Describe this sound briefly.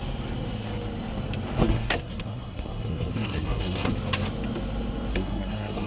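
1992 Daihatsu Hijet Climber's 660cc carbureted three-cylinder engine running as the mini truck crawls over rough forest ground, heard from inside the cab. The cab and its load keep rattling and knocking over the bumps.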